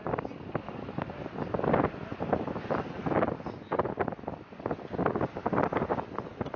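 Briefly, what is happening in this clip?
People's voices talking close by, over a steady wash of city street traffic from the boulevard below.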